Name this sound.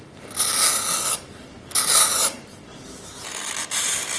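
rasp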